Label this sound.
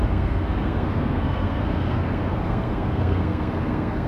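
harbour ambience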